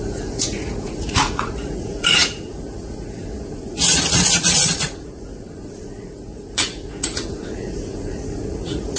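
Ceramic dishes and utensils being handled in a kitchen: scattered light clinks and taps, with about a second of denser clattering near the middle.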